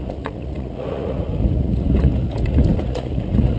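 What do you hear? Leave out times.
Mountain bike rolling down a rocky dirt trail: a continuous rumble of the tyres over dirt and loose stones, with a few sharp rattles from the bike.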